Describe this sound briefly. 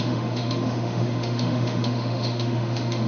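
Steady low hum with a faint, fast ticking over it: background room and equipment noise, with no speech.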